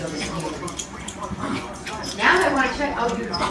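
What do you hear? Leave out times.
A small dog whimpering and yipping during play, mixed with a person's soft voice.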